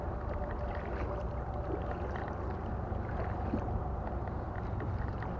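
A kayak being paddled: water swishing and dripping off the paddle blades, over a steady low rumble.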